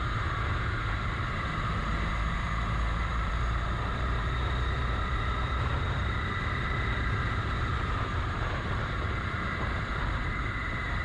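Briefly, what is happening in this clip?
Motorcycle engine running while riding, over a steady rushing noise.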